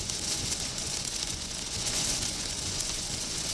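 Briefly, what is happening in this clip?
Heavy rain hitting a car's roof and windshield at highway speed, mixed with tyre noise on the wet road, heard from inside the cabin.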